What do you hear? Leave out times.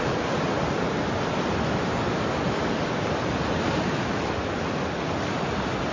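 Ocean surf washing in over a rocky shoreline: a steady, unbroken wash of small waves.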